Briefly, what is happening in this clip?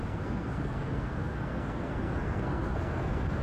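Steady road traffic on the Queensboro Bridge.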